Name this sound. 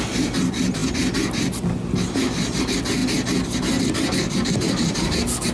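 marker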